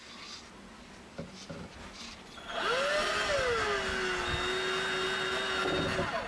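Red cordless drill working into the wooden railing after a few light knocks. About two and a half seconds in its motor spins up with a rising whine, drops to a lower steady pitch as it works into the wood, and stops a little over three seconds later.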